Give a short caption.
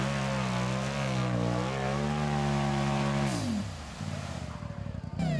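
Polaris side-by-side UTV engine held at high revs as it ploughs through deep mud.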